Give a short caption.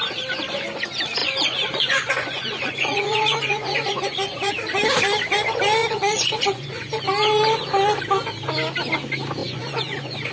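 A flock of chickens, hens, roosters and young birds, clucking and calling over and over as they feed, many voices overlapping, with scattered sharp pecking clicks.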